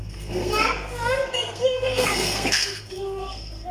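Young children's voices chattering and calling out as they play, with a sharp knock just before two seconds in.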